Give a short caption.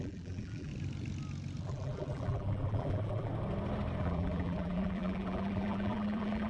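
Spitfire's Rolls-Royce Merlin V12 running at low power as the aircraft taxis on grass.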